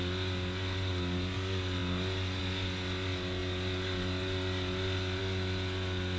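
Side-by-side UTV engine running under way at a steady moderate speed, its pitch rising and falling slightly with the throttle.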